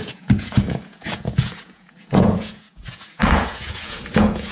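Collapsible plastic-and-silicone pop-up bowl being handled and pulled open: a string of sharp clicks and thunks as its folding sides shift and knock into place.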